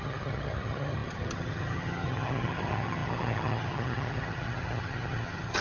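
A 2000 W single-plate induction hob running under a pan of water that is starting to form small bubbles. Its cooling fan hisses steadily. A low hum cuts out at the start and comes back with a click about a second in, as the hob pulses its power in and out at a low setting. Another click comes near the end.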